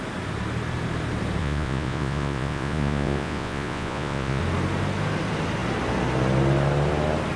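Large diesel bus engine running and revving, its pitch rising and falling, loudest about six seconds in.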